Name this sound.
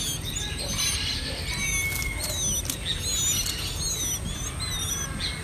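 nestling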